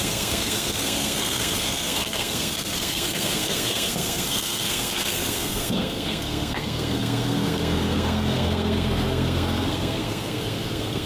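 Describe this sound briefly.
Burger patties sizzling on a flat-top steel griddle.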